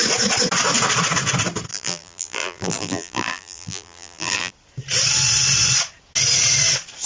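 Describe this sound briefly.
Hand tools working wood in a series of short segments. There are stretches of fast, rasping strokes cutting or shaving wood.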